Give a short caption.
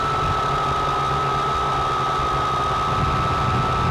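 Syma X8C quadcopter's motors and propellers running in flight, heard from on board as a loud, steady whine with a slight waver in pitch.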